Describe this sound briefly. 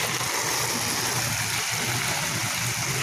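A stream of water from a hose splashing steadily through a shrub's leaves onto the paved ground, an even rushing hiss.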